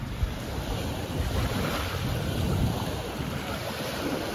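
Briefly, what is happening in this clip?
Wind blowing across the microphone over small, choppy waves washing against the shore of a lake bay, a steady rushing noise.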